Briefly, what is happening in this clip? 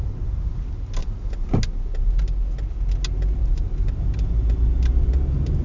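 A car driving, heard from inside the cabin through a dashcam: a steady low rumble of road and engine noise, the engine note rising and falling several times, with scattered sharp clicks and rattles.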